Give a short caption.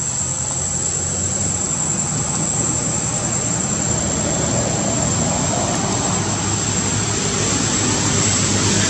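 Outdoor ambience: a steady high-pitched insect drone over a low, wavering rumble.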